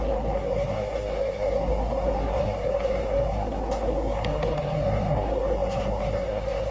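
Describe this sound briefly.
Steady machine hum with one strong pitch and several fixed overtones over a low rumble, from a running heated LCD screen separator machine.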